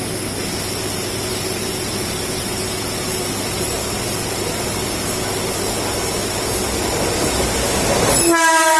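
Steady running noise of a moving train heard from on board, slowly growing louder as a MEMU closes in on the next track. About eight seconds in, a train horn blares suddenly as the MEMU draws alongside, a loud, steady chord of several notes held to the end.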